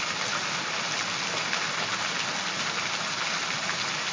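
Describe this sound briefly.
Small waterfall: thin strands of water and drips falling from a rock overhang and spattering onto wet rock below, a steady high hiss with fine pattering.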